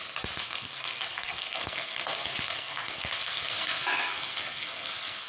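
Chopped onion frying in hot oil in a black clay pot (manchatti), sizzling steadily as a wooden spatula stirs it, with scattered sharp clicks and pops.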